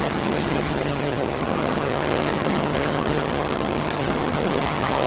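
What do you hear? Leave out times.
Small desert creek running high and muddy after a wet season, rushing over rocks in continuous whitewater rapids, with a few brief knocks along the way.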